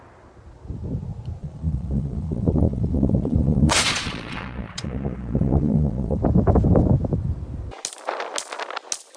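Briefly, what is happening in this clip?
Shots from a 7-inch-barrel 5.56 AR-style rifle fitted with a suppressor.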